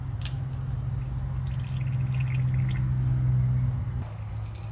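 Motorcycle rear shock's piston and shaft being worked down into its oil-filled body: a sharp click about half a second in, then a few faint high squeaks, over a low steady hum.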